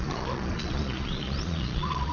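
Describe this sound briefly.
Several wild birds chirping and calling, with short rising whistles and a chattering call that comes back a few times, over a steady low rumble.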